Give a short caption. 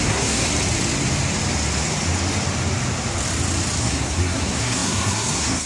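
Steady street traffic noise on a rain-wet road: vehicle engines running under a constant hiss.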